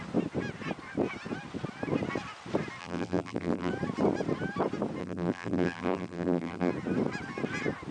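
A large flock of geese flying over, many birds honking at once in a continuous, overlapping chorus.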